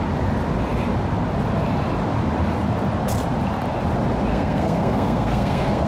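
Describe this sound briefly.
Steady low hum of distant road traffic, with no distinct events.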